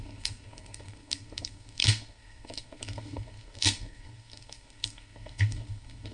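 Paper-and-adhesive pull tab under a tablet battery being worked by hand: crinkling and small clicks, with two sharper snaps about two and three and a half seconds in, as the battery is pulled loose from its adhesive. A low hum runs underneath.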